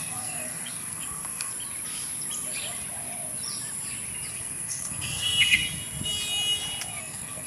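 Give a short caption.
Birds chirping and calling in the open.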